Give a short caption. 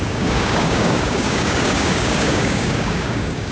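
Ocean surf.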